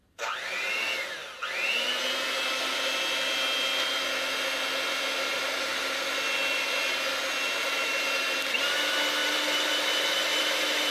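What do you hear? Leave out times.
Electric hand mixer whipping cream in a glass bowl.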